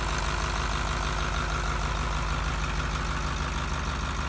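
International Harvester V8 engine idling steadily, with an even low throb.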